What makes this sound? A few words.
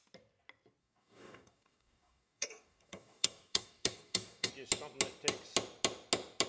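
hammer and chisel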